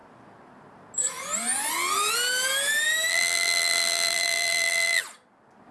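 SunnySky R1408 3200KV brushless motor driving a three-blade 3-inch propeller on a thrust stand: quiet at first, then it spins up with a whine rising in pitch over about two seconds, holds a steady high whine at full throttle, and winds down quickly to a stop shortly before the end.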